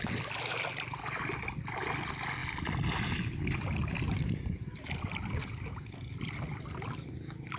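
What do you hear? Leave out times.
Legs wading through shallow, muddy lake water, with sloshing and splashing around them.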